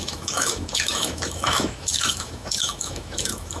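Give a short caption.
Close-miked chewing of loaded nachos, with tortilla chips crunching in quick irregular bites.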